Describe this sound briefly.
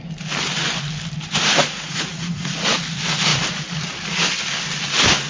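Plastic bag crinkling and rustling in irregular bursts as it is handled and stuffed into a backpack.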